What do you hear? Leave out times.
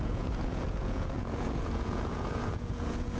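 Motorcycle engines running at highway speed under heavy wind noise on the microphone.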